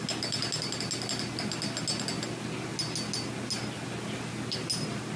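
A quick run of small, sharp clicks with a light ringing note for about two and a half seconds, then a few more clicks in two short groups: small hard objects, such as an ink bottle and pen parts, clinking as they are handled on a desk.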